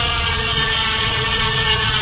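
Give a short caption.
Cordless Dremel rotary tool running at high speed, its small bit cutting a notch into a crack in a fibreglass rudder: a steady high-pitched motor whine. The pitch sags slowly.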